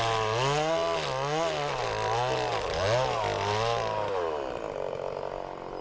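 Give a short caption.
Two-stroke chainsaw with a barker attachment stripping bark off a fir log, its engine revving up and down in quick repeated swells as it is worked along the log.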